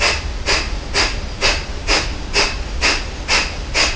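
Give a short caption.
Kapalabhati breathing.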